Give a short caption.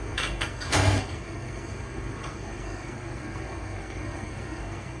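Serving spoon knocking and scraping against the side of a large stainless steel cooking pot as rice and chicken are layered in.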